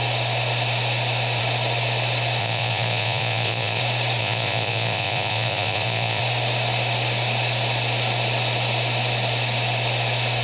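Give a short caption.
Maxtor MaXLine Plus II 7Y250M0 three-platter 7200 rpm hard drive spinning steadily at speed.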